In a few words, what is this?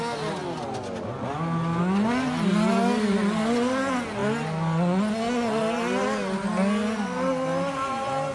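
RC car engine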